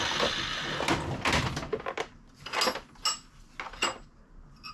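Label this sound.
tool handling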